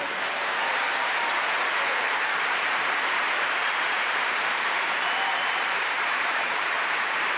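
Large audience applauding, an even wash of clapping that follows the band's last chord. The applause cuts off abruptly near the end.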